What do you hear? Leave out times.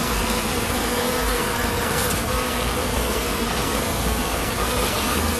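Many bees and other insects buzzing together as they feed at flowering ivy: a steady, wavering hum of overlapping wingbeats.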